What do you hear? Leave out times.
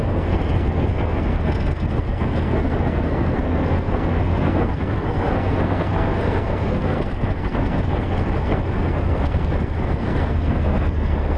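Sportbike engine running steadily at low revs while riding slowly on a gravel road, with the crunch and ticking of loose gravel under the tyres.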